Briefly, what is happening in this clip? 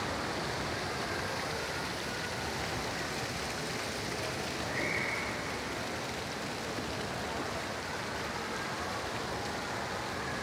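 Water spraying from small play fountains and splashing into a shallow children's splash pool: a steady rushing, pattering hiss.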